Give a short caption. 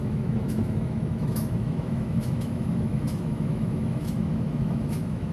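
Electrolux tumble dryer running mid-cycle.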